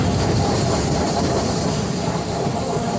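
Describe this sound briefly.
Steam train sound.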